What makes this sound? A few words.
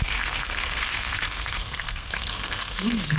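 frying oil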